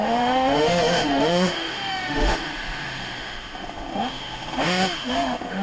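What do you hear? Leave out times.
Motocross bike engine heard from on board, revving up and falling back again and again as the rider accelerates, shifts and slows around a dirt track. Rushing hiss comes and goes between the revs.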